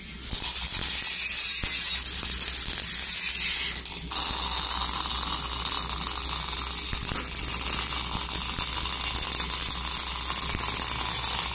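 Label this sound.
welding arc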